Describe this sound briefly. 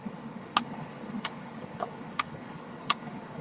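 Glossy paper pages of a CD album's photo booklet being turned by hand: faint, irregular clicks of the paper.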